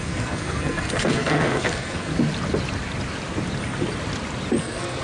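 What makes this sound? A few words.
water splashing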